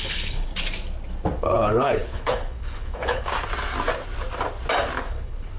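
Kitchen tap running into the sink for about a second as a plate is rinsed, then cutting off; light clicks and knocks of dishes and counter items follow.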